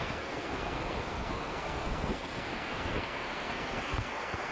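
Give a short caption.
Muddy floodwater rushing along a street in a steady, loud torrent.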